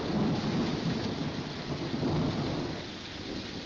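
Heavy rain and strong gusting wind of a severe thunderstorm squall line, loud and low-pitched in surges, easing a little about three seconds in.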